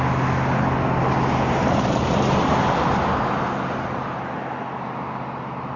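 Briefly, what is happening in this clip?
EMD diesel locomotive engine running as a slow work train moves past, a deep steady hum with track and wheel noise.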